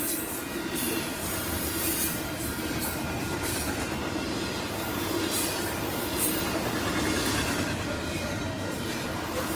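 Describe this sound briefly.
Double-stack intermodal container train rolling past: a steady rumble of steel wheels on rail with irregular clicking over the joints and thin, high metallic wheel squeals now and then.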